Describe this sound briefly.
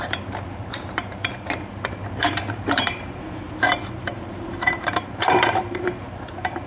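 Metal exhaust parts clinking and knocking by hand as a stainless head pipe and its flange are fitted into a motorcycle cylinder head's exhaust port: irregular light clicks and clinks.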